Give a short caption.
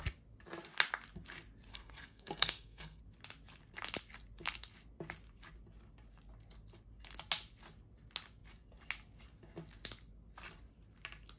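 Glitter-filled clear slime being pressed, stretched and kneaded by hand, giving sticky clicks and small pops.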